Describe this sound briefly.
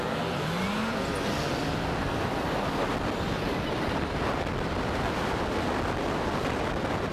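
Motorcycle engine idling in traffic.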